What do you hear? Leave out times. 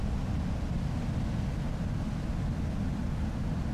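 Steady ocean surf with a low rumble of wind on the microphone.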